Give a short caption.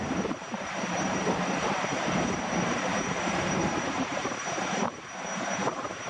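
Boeing Jetfoil 929's twin gas turbines running with a steady high-pitched whine over the rush of water from its waterjets, as the hull-borne ferry manoeuvres into its berth.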